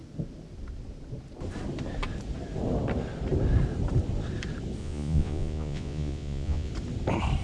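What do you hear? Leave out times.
Hands and shoes scuffing and knocking on rock during a boulder scramble, scattered sharp knocks over a continuous, uneven low rumble.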